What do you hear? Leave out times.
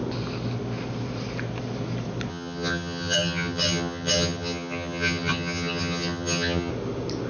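Metal spoon clinking against a china bowl while eating.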